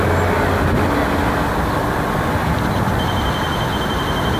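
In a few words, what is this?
traffic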